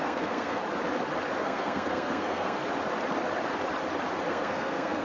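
Shallow rocky creek flowing steadily over boulders and small riffles: an even, continuous rush of water.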